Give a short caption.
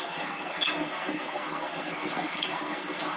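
Scattered small metallic clicks and ticks of small screws and hand tools being handled while the retaining screws of a laser engraver's X-axis motor are taken out.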